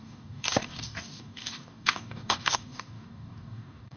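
Handling noise close to the microphone: a scatter of short clicks and crackles as something is picked up and moved, the loudest about three-quarters of a second in and a quick cluster a little past the two-second mark.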